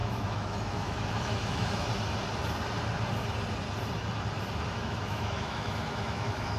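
Vishal 435 combine harvester running while cutting a standing wheat crop: a steady low drone that holds at an even level throughout.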